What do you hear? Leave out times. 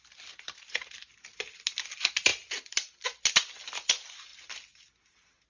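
Brittle sheets of dried slime skin crumpled and crushed in the hands, a dense crackling and crinkling that comes in bursts with short pauses in between.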